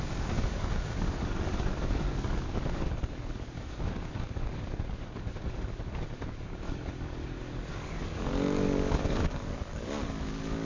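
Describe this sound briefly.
Husaberg single-cylinder motorcycle engine accelerating hard in repeated bursts, its pitch climbing and stepping down at each gear change.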